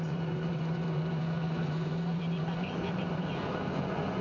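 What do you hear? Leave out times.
Boeing 737-800's CFM56 turbofan engines heard from inside the cabin, spooling up for takeoff.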